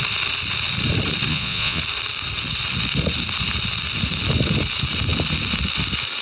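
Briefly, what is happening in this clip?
Stick-welding arc of a 7014 electrode running a horizontal bead on steel.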